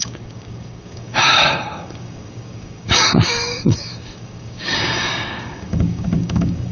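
A man breathing and sighing softly close to a microphone, two breaths about one and a half and four and a half seconds in, with a few small clicks and short mouth noises between them.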